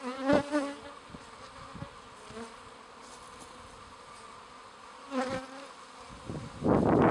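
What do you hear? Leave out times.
Honeybees buzzing around the hive entrances.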